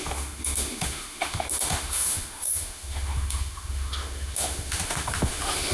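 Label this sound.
computer mouse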